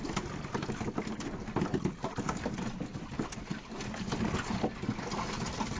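Boat engine idling steadily, with scattered clicks and knocks over it.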